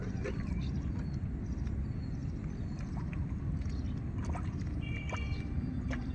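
Open-field ambience: a steady low rumble with small birds chirping now and then over it.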